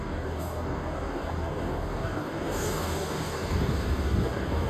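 ScotRail Class 158 diesel multiple unit pulling away from the platform: a steady low engine hum with the rumble of the carriages on the rails, growing slightly louder as it goes.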